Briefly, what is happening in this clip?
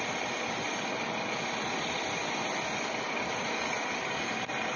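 Metal lathe running steadily while turning a small steel hand-pump valve part.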